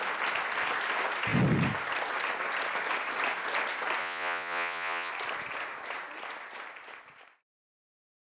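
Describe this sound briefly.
Audience applauding, with the film crew on stage clapping along.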